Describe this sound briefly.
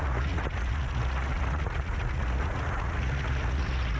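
Wind buffeting the microphone of a bike-mounted action camera as the road bike rolls along at speed: a loud, steady, deep rumble with a hiss above it.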